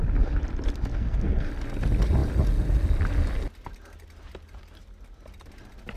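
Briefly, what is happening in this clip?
Wind buffeting the camera microphone and the rumble of an Evil mountain bike's tyres rolling fast over dirt singletrack.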